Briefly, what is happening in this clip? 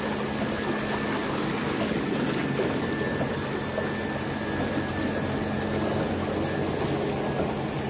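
Paddy-field water pump running: a steady rush of water pouring from its outlet over the steady hum of its motor.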